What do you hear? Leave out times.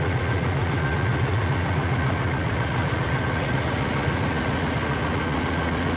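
Diesel freight locomotive running steadily.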